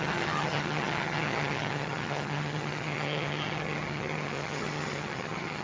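Road traffic with a motor vehicle engine running close by: a low steady hum over a constant rush of street noise that slowly fades.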